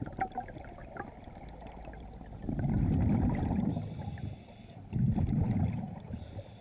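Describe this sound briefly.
Scuba regulator breathing heard underwater.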